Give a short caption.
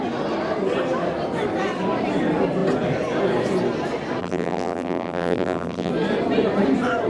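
Crowd chatter: many people talking at once, a steady hubbub of overlapping voices in a large room.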